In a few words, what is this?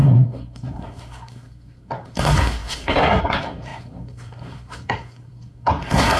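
playing cards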